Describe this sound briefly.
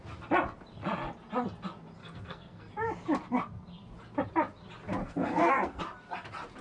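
Small black-and-white dog barking in a play fight with a person's hands, in short irregular bursts.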